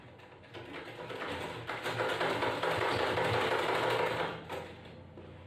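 Merritt sewing machine stitching a seam in cotton fabric: a fast run of needle strokes starting about half a second in, lasting roughly four seconds, then stopping.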